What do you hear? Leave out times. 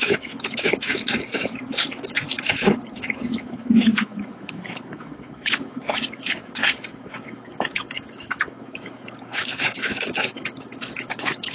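Slurping and chewing instant bowl noodles.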